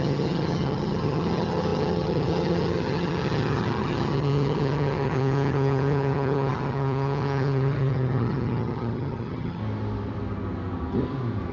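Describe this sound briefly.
Sport motorcycle engine at speed on a race track.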